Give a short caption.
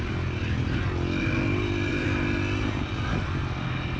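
Small pit bike engine running under way, its note rising and falling repeatedly as the throttle is opened and eased.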